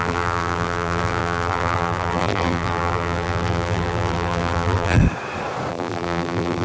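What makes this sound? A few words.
machine hum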